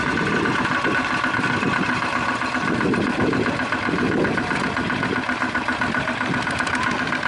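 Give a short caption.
Several two-wheel walking tractors' single-cylinder diesel engines running with a rapid knocking beat as they haul loaded trailers.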